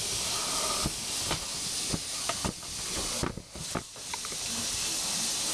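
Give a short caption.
Kitchen faucet running into the sink as hands are washed under it, a steady hiss of water broken by scattered knocks and splashes.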